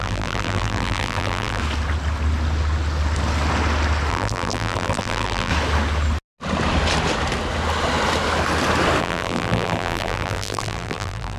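Sea surf breaking and washing on the shore, with wind rumbling on the microphone; the sound surges a couple of times and cuts out for a moment about six and a half seconds in.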